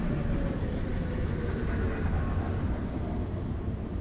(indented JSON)
{
  "title": "Tallinn, Volta",
  "date": "2011-07-04 23:40:00",
  "description": "tram station volta, tallinn. ambience at night",
  "latitude": "59.44",
  "longitude": "24.72",
  "timezone": "Europe/Tallinn"
}